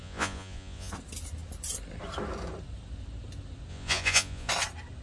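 Tableware clinking as a ceramic rice bowl on its plate, with a metal serving spoon in it, is set down and shifted among other dishes. The clinks come as scattered sharp clicks, with a quick cluster of the loudest ones about four seconds in, over a low steady rumble.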